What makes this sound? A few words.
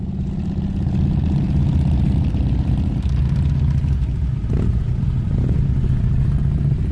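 motorcycle engine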